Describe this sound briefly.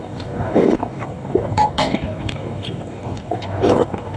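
Eating by hand: fingers working rice and dinuguan on a banana leaf.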